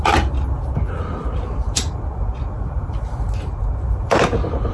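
Cigarette lighter being flicked: three sharp clicks about two seconds apart, the loudest about four seconds in, with a few fainter ticks between them.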